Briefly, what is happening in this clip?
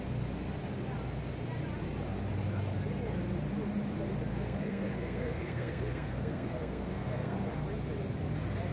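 Indistinct voices of people talking over a steady, unchanging low hum.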